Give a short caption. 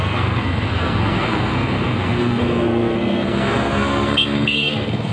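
Wind and road noise from a moving vehicle on a road.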